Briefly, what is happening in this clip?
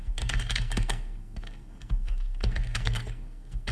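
Typing on a computer keyboard: irregular key clicks in several short runs with brief pauses between them.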